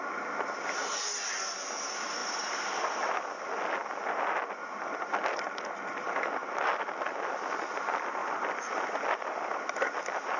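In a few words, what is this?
wind noise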